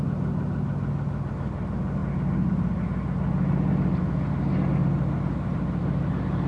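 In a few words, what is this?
boat engine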